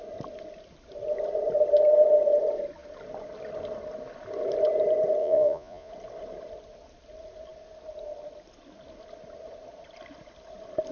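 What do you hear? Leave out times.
Muffled underwater sound picked up by a submerged camera.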